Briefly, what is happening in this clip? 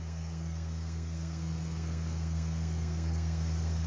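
Small propeller airplane's engine and propeller droning steadily in the cabin, with wind hiss over the airframe.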